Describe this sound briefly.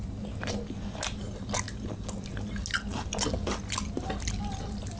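Close-miked chewing and biting of mouthfuls of panta bhat (watery fermented rice) eaten by hand with fried hilsa fish and raw green chilli: a steady run of wet mouth clicks and crunches.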